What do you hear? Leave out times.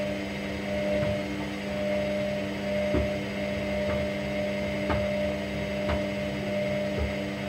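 Front-loading washer-dryer's motor turning the drum of laundry.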